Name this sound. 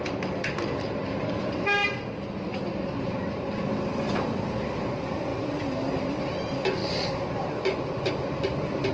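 vehicle horn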